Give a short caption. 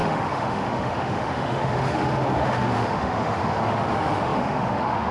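Steady outdoor street noise, mainly a low rumble of traffic, with no distinct events.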